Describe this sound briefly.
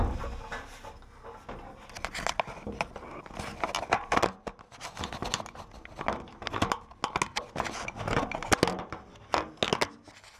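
Irregular clattering, knocks and rustling of hands and tools working inside an opened dryer's sheet-metal cabinet.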